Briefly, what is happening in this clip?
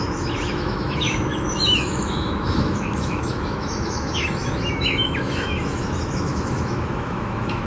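Several songbirds chirping and trilling in short high phrases over a steady low background hum.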